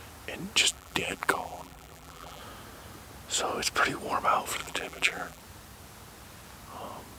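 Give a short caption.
A man whispering in short phrases with brief pauses.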